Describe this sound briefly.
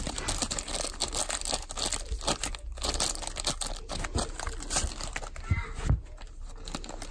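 Plastic card sleeves and rigid top loaders crinkling and rustling as a stack of trading cards is handled and sorted.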